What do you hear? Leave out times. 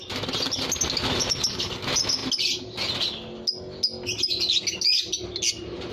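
Lovebirds chirping in quick, shrill, repeated calls, with stretches of wing-flapping as the birds flutter about the wire cage.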